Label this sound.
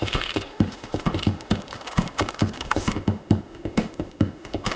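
clicking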